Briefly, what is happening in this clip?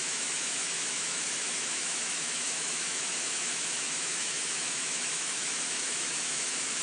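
Steady rushing of white water pouring over a low river waterfall, even and unbroken throughout.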